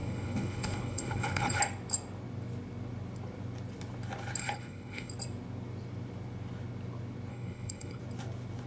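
Kitchen knife slicing a lime into small pieces on a wooden chopping board: irregular sharp knocks of the blade meeting the board, the loudest about one and a half seconds in.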